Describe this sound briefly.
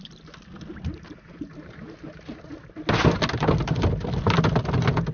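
Freshly caught rosy snapper thrashing.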